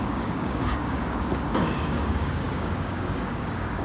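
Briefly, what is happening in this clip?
Outdoor background noise: a low steady rumble.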